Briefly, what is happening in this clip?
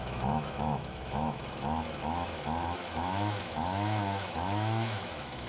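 Stihl BG 50 leaf blower's small two-stroke engine running just after starting. It idles.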